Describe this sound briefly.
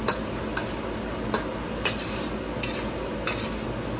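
Food sizzling in a hot wok while a metal spatula scrapes and clinks against the pan.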